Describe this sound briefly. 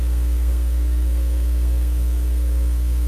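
Steady electrical mains hum with a ladder of overtones and a faint hiss, unchanging throughout.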